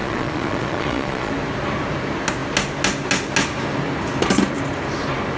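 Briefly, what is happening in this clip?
Hammer striking a steel punch held on a small metal piece on a bench vise.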